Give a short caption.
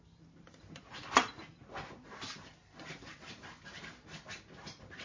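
A pet scratching and pawing at its bedding in uneven runs of rapid scratchy strokes.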